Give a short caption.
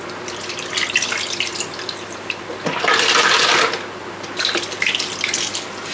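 Pineapple juice poured from a carton into a roasting pan already part-filled with liquid: a steady splashing trickle.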